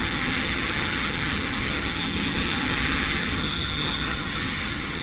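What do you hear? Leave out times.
Ski-Doo MX Z 700 snowmobile's two-stroke engine accelerating.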